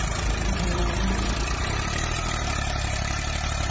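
Tractor diesel engine running steadily under heavy load, hauling a trailer loaded with earth up a slope.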